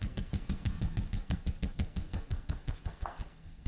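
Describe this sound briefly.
Fingertips tapping fast on a plastic pouch of sunflower oil held close to the microphone.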